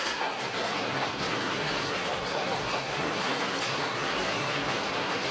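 Sawmill log conveyor and machinery running: a continuous clatter of chains and steel under a steady low motor hum as a large log rides the deck.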